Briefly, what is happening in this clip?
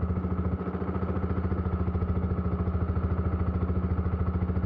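Small boat's engine running steadily at an even speed, with a constant low hum.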